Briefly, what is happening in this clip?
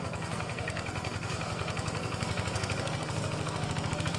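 Yanmar Bromo Pro two-wheel hand tractor's single-cylinder diesel engine chugging with an even beat as it works a flooded paddy field. It grows louder as the tractor passes close.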